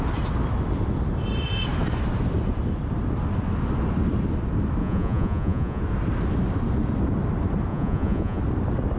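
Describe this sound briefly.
Steady road and engine noise of a car being driven.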